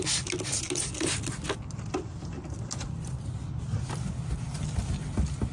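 Trigger spray bottle of quick detailer squeezed rapidly, short spray hisses about four a second. The spraying stops about one and a half seconds in, with one more lone spray a little later, over a low steady background noise.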